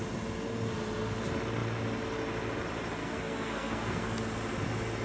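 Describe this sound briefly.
Road traffic passing on a busy street, over a steady engine drone from construction machinery running at the trackside worksite.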